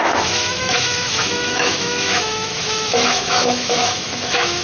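Chopped onion and garlic sizzling in hot oil in a stone-coated wok, stirred with a black spatula that scrapes and knocks against the pan several times, the sharpest stroke just after the start. This is the first stage of the sauté, cooking the onion until soft and fragrant.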